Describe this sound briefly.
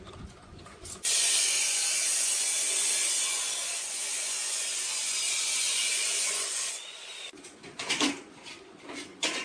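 Abrasive cut-off saw grinding through square steel tubing in long cuts with short breaks between.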